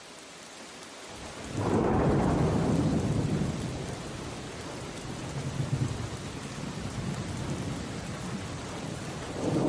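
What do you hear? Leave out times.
A thunderstorm: steady rain with two rolls of thunder.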